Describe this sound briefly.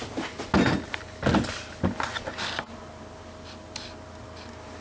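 Several knocks and clatters of a plate and kitchenware being handled on a kitchen counter.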